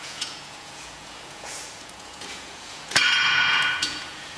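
Weight plates on a loading pin, hooked to a Rolling Thunder grip handle, clank once about three seconds in and ring for most of a second. A light clink comes shortly after the start.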